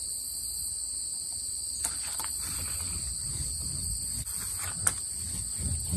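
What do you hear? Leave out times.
Steady high-pitched chorus of crickets, two unbroken tones at different pitches.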